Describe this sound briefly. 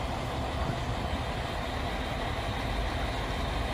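Fire engine idling: a steady engine rumble that holds even throughout.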